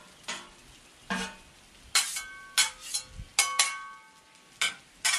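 Metal spatulas scraping and clinking on a Blackstone steel griddle top and against each other, about a dozen sharp strokes, a few of them ringing briefly in the middle, over a faint sizzle of potatoes frying in oil.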